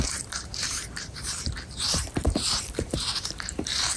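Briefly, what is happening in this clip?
Sphynx cat licking its own bare skin while grooming.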